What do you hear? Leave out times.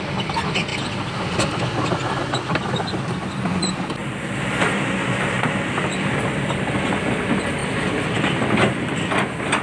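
Crawler excavator working close by: a steady engine drone with many short metallic clanks and rattles from its steel tracks and bucket among the limestone rocks.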